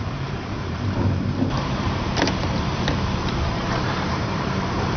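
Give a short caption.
Street ambience with scattered clicks and knocks of a scooter being handled.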